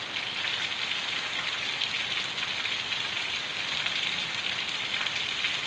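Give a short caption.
Heavy rain falling steadily on a concrete rooftop and corrugated sheet roofing, an even rush of drops with no let-up.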